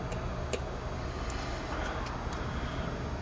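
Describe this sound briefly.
A knife slicing up the belly of a small rainbow trout, heard as faint ticks and light cutting over a low, steady background hum.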